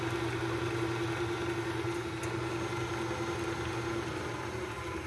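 Electric driveway gate opener motor running steadily as it drives the gate open, a steady mechanical hum that eases a little about three and a half seconds in.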